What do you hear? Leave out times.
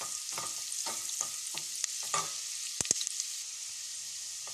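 Diced onion sizzling in hot oil in a stainless steel pot as it is sautéed, stirred with a wooden spoon. A steady high sizzle runs throughout.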